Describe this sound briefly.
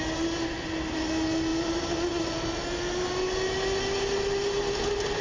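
Electric go-kart motor whining over a steady rushing noise.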